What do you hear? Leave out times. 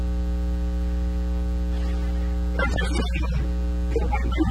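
Steady electrical mains hum with an even stack of buzzy overtones.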